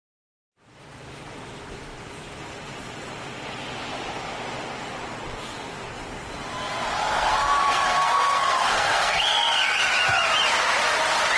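Concert audience applauding, fading in after a second of silence and swelling about seven seconds in, with several loud whistles from the crowd over the clapping near the end.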